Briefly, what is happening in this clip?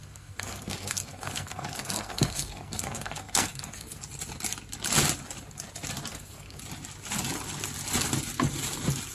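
Clear plastic bag crinkling and rustling in repeated bursts as a backpack is pulled out of it and unwrapped.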